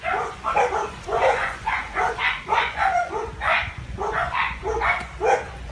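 Dog barking repeatedly in a rapid run of short barks, two or three a second.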